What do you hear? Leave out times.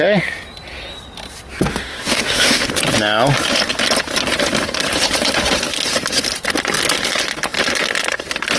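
Hand wire strippers cutting and stripping insulation from thin automotive wires.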